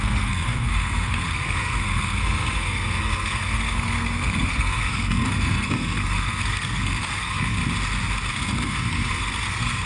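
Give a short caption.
Race car engine running hard at speed, heard from inside the cockpit under heavy wind and road noise.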